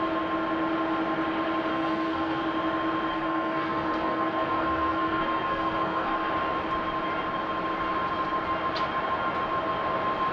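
Airbus A350's Rolls-Royce Trent XWB jet engines running as the airliner rolls out along the runway after touchdown: a steady jet rush with several constant whining tones, slowly growing louder.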